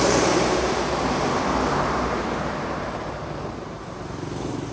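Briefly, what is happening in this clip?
Road traffic going by.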